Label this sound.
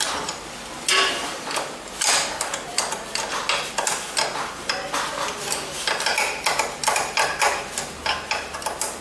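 thickness planer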